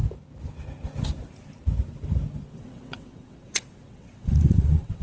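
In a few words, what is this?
microphone noise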